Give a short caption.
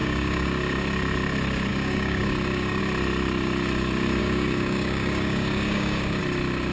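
ATV engine running steadily as the quad rides a rough dirt trail.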